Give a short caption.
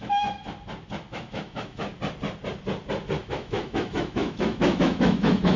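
GWR Manor-class 4-6-0 steam locomotive 7822 'Foxcote Manor' starting a goods train.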